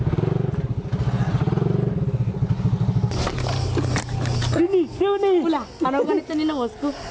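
Small underbone motorcycle engine running with a fast, pulsing note, which stops abruptly about halfway through. A voice calls out over the last few seconds.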